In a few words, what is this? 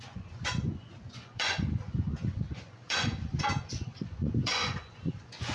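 tool strikes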